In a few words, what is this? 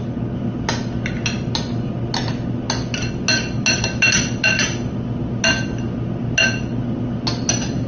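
spoon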